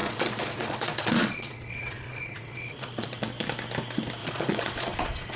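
Pink foil balloon crinkling and crackling in the hands as it is blown up by mouth, an irregular run of small clicks with one loud sharp crackle about a second in.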